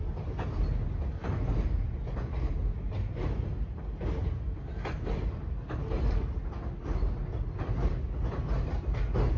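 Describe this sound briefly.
New York City subway 3 train passing on an elevated overpass, with a steady low rumble and many irregular metallic clacks from the wheels on the rails.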